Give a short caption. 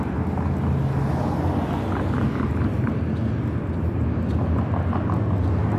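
Road vehicle driving at speed: a steady rumble of engine and tyre noise.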